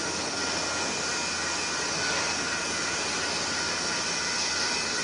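Autorack cars of a Union Pacific manifest freight train rolling past as it pulls out of a siding: a steady rumble and hiss of steel wheels on the rails, with a few faint steady high tones over it.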